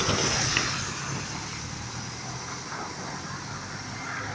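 Pickup truck driving off along a flooded street, its tyres hissing through the water and fading over the first couple of seconds, with thunder rumbling.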